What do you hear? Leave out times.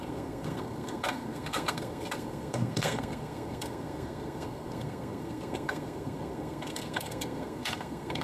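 Irregular sharp clicks and taps of fingers and a small screwdriver working the sheet-metal chassis of an HP T5745 thin client, prying at a small metal cover plate.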